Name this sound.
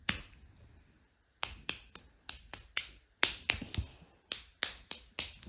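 clicks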